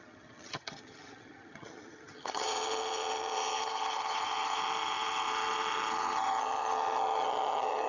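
AC TIG welding arc on aluminum strikes about two seconds in and buzzes steadily. The buzz changes in character partway through as the AC balance is turned from the penetration side toward more cleaning action.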